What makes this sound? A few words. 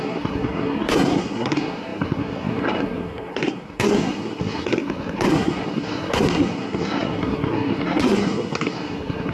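fireworks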